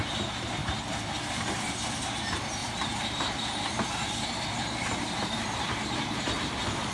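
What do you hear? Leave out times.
Crawler bulldozer at work: its diesel engine drones steadily while the steel tracks squeal and clank.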